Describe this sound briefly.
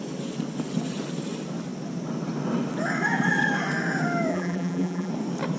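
A rooster crowing.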